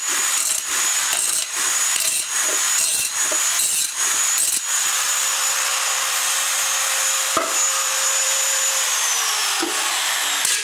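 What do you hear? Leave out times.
Electric angle grinder cutting into a thin steel can. A steady high motor whine runs under harsh grating that swells and dips as the disc bites the metal.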